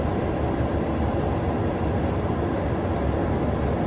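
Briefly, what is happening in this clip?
Steady, unchanging roar of airflow and engines heard from inside a KC-135 Stratotanker in flight during aerial refueling, heaviest in the low rumble.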